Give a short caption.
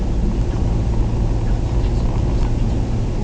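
A car driving at road speed, heard from inside the cabin: a steady low rumble of engine and tyre noise.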